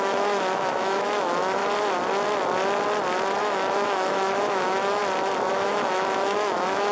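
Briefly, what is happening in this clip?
Parrot Disco fixed-wing drone's electric motor and rear pusher propeller running steadily in flight: a whine whose pitch wavers slightly, over a steady hiss of rushing air.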